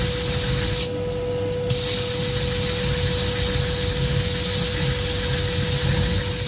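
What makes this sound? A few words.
lathe sanding disc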